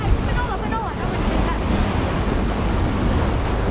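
Wind buffeting the microphone and water rushing past a moving passenger boat: a steady noisy rush with a low rumble underneath.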